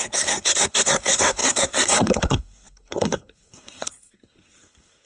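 Crumpled aluminum foil, dipped in water, scrubbed fast back and forth on a rusty chrome-plated metal mirror head to polish off rust: a quick rasping scrape that stops abruptly about two seconds in. Two soft knocks follow, then quiet.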